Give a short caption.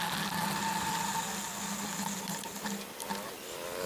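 Motor vehicles passing on a road, heard in sped-up footage.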